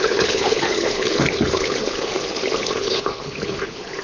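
Meat curry bubbling in a stone pot, with a wooden ladle scooping through it and a few short knocks against the pot. The bubbling grows quieter about three seconds in.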